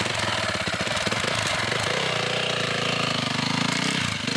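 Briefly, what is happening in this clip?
2010 Honda CRF450 dirt bike's single-cylinder four-stroke engine, ridden hard with the throttle opening and closing.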